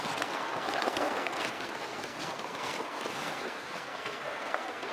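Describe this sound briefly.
A dense crowd of pangas catfish feeding at the water's surface on floating feed pellets, making a continuous crackle of many small splashes and slurps.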